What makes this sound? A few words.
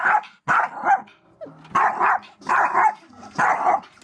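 dog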